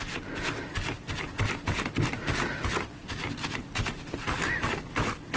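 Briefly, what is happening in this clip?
Paper towel rustling and dabbing against card, blotting off black spray ink that has beaded up on a wax resist. It is a faint, irregular run of crinkles and light taps.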